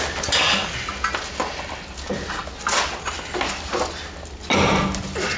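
Stuck front brake rotor of a 2003 Kia Spectra being worked off its hub by hand: metal clanks and scrapes, with three sharp knocks about two seconds apart. The loudest knock comes near the end.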